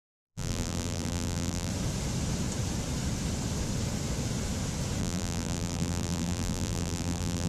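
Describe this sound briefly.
Mountain stream rushing over boulders and small cascades.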